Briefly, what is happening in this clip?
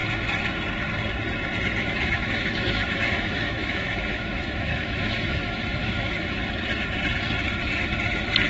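CFR class 060-DA (LDE2100) diesel-electric locomotive approaching slowly with a freight train.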